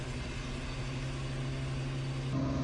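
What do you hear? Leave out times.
FSC Żuk van's engine and road noise heard inside the cab at about 100 km/h.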